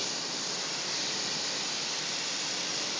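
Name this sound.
water spray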